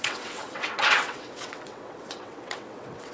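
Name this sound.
paper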